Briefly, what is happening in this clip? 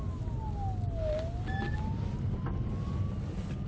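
A siren wailing over the low rumble of a car's interior. Its pitch falls slowly.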